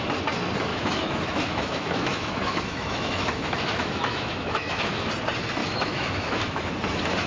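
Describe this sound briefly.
Freight train of empty log flatcars rolling steadily past: a continuous rumble and rattle of the cars, with a quick run of wheel clicks and clacks over the rail joints.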